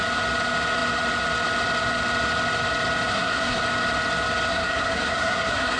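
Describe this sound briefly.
LG V194H DVD/VCR combo's tape transport winding a T-120 VHS cassette at high speed in fast-forward or rewind: a steady mechanical whine with a few held tones that drift slightly in pitch.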